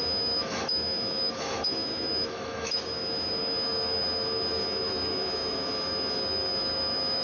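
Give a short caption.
Laser cutting machine running as it cuts a clear acrylic sheet.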